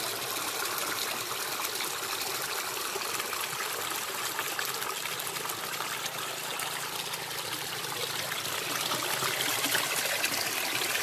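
Water pouring steadily over a small man-made sluice into a concrete channel, a continuous splashing rush that grows a little louder near the end. The outflow is the draining of a ragworm (rươi) pond for harvest.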